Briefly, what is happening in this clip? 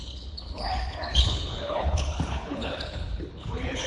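Players' voices calling out across a large gymnasium hall, mixed with repeated hits of a soft volleyball being passed and struck during a rally.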